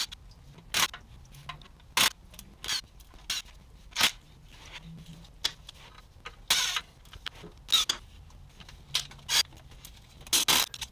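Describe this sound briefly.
Cordless ratchet spinning the perimeter bolts out of an automatic transmission's oil pan in many short irregular bursts.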